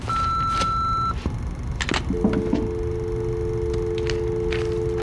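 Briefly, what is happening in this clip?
Telephone sounds.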